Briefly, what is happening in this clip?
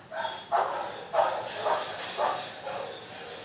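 Shelter dogs barking in repeated short bursts.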